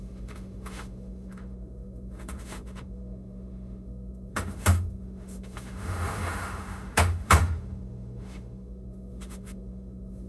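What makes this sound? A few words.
bubble wrap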